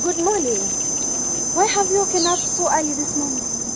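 Steady high-pitched insect chirring, several tones held without a break. A few short indistinct voices are heard underneath, and all sound drops out abruptly at the very end.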